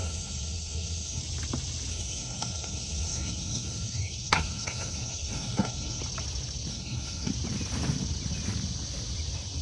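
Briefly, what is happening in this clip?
Steady high-pitched drone of insects, with a few sharp knocks.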